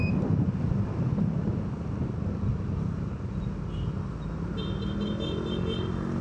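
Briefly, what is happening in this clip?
Motorcycle riding in city traffic: steady engine and road rumble.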